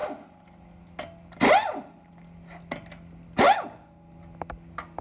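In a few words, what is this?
impact wrench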